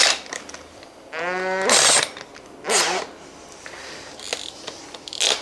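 Cordless drill with a 70 mm hole saw fitted, spun freely in several short trigger blips; each time the motor whirs up in pitch and stops.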